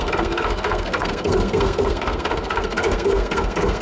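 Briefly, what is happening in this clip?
Lanz Alldog A 1806 tractor's diesel engine idling steadily just after a glow-plug start, with an even, rapid clattering beat.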